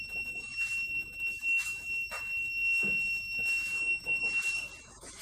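An Arduino-driven 5-volt buzzer sounding one long, steady, high-pitched tone for about five seconds, then cutting off shortly before the end. It is the alarm of an RCWL-0516 microwave radar sensor that has detected movement through the cardboard box enclosing it.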